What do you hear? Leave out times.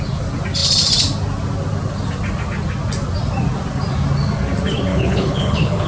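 Outdoor background noise.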